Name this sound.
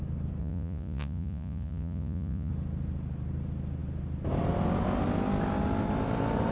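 vehicle engine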